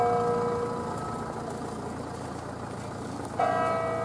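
Two strokes of a bronze church bell from an eight-bell ring cast by Ottolina in 1951, several seconds apart. The first rings out and fades over the first second, and a second stroke sounds near the end and begins to ring.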